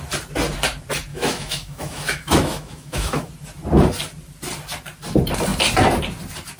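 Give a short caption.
Knocks, thumps and rustles of laundry being loaded into a washing machine, with a door or lid being handled.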